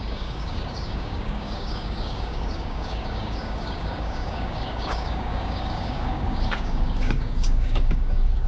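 Steady low rumble and road noise of a moving vehicle, growing louder about seven seconds in, with a few faint clicks.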